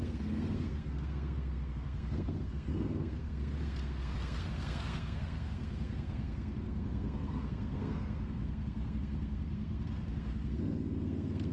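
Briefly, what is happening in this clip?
ATV engine running steadily.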